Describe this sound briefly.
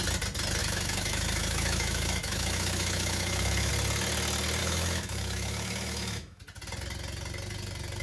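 1945 Willys MB's L134 four-cylinder flathead engine on its first start after a rebuild.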